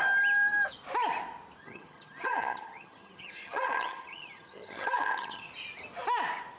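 A rooster's crow trails off with a held note in the first second. Then come five rising-and-falling bird calls about every 1.3 s, with small birds chirping between them.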